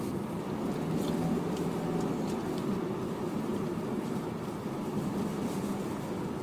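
Steady low hum of a car's engine and road noise, heard from inside the cabin of the moving car.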